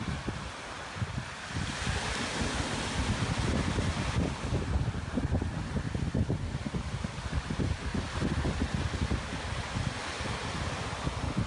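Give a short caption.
Wind buffeting the microphone in uneven gusts, over a steady wash of small waves breaking at the shore.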